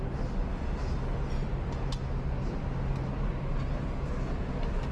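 Steady roar of a restaurant kitchen line at a charcoal-fired grill, with a low hum underneath, and a few sharp clinks of metal tongs on the grill rack.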